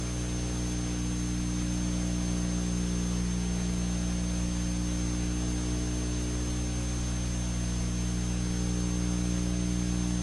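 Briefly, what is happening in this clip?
Steady low electrical hum with a constant thin high whine over a faint hiss, unchanging throughout: the noise of the film transfer rather than any recorded scene sound.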